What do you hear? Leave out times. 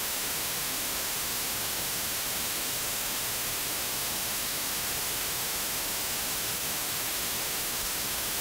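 Loud, steady static hiss, brightest in the treble, with no change at all.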